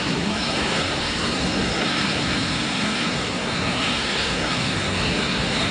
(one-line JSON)
{"title": "langenfeld, steel factory", "date": "2011-07-22 13:43:00", "description": "industry - recording ion a factory for steel production- company Schmees - here: feinschliff der stahlform\nsoundmap nrw/ sound in public spaces - in & outdoor nearfield recordings", "latitude": "51.14", "longitude": "6.97", "altitude": "61", "timezone": "Europe/Berlin"}